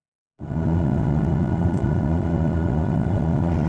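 Steady cabin noise inside a Boeing 737-800 in flight: the rumble of its CFM56-7B jet engines and the airflow over the fuselage, heard from a window seat over the wing, with a faint steady whine above it. The sound starts about half a second in.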